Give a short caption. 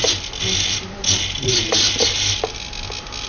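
Swashplate servos of a flybarless RC helicopter buzzing in short bursts as the cyclic stick tilts the swashplate toward its limits, with small clicks.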